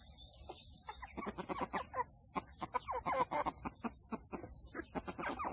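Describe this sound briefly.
Silkie chickens clucking as they feed, over many short ticks of beaks pecking at the ground.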